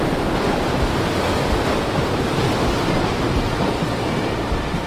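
Ocean surf breaking and washing over shoreline rocks: a steady, dense rush of water.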